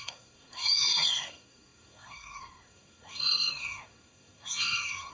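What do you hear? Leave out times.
High-pitched kitten mews played through laptop speakers.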